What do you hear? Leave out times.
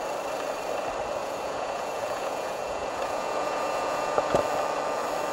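Steady rushing of a fast-flowing river running over shallow riffles.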